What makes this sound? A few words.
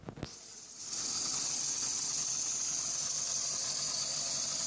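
car engine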